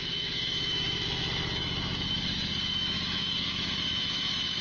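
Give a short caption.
A John Deere X585's 25-horsepower liquid-cooled Kawasaki engine, just started, running steadily at idle and heard up close with the hood open. A steady high-pitched whine sits over the engine note.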